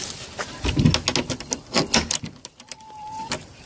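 A quick run of light clicks and knocks from hands handling the wooden nest box and its door, the sharpest about two seconds in, then a short high squeak about three seconds in.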